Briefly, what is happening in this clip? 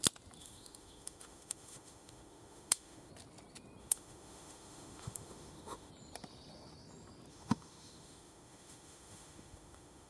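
Small fire of dry twigs and sticks crackling as it catches.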